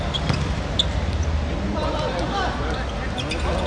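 A football being kicked during play, a few sharp knocks, with players' calls and a steady low outdoor rumble behind.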